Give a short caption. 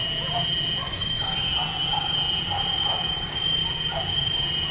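Insects trilling in the undergrowth.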